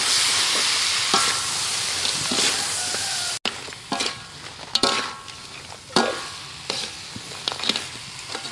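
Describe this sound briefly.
Small whole crabs sizzling in a hot wok with a spice paste, a metal spoon clinking and scraping against the wok as they are stirred. The sizzle is loud through most of it.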